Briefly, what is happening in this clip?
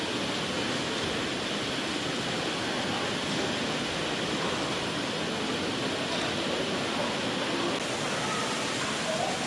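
Steady, even, hiss-like din of a large hall full of people, with a few faint voices rising out of it now and then.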